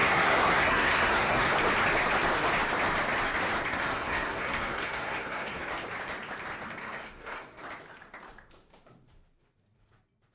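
Audience applauding, loud at first and dying away over the last few seconds.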